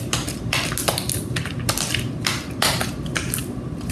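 Sticky homemade slime being kneaded and pulled apart between the hands, giving a run of irregular sharp wet clicks and pops, several a second.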